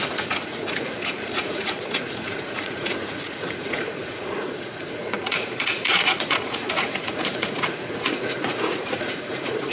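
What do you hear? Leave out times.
Scattered light metallic clicks and small knocks of connecting-rod cap bolts being handled and threaded in by hand.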